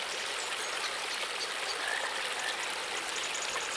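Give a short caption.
Steady rush of flowing water, like a stream.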